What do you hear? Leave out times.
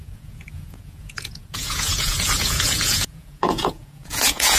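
Close-miked kitchen-prep sounds.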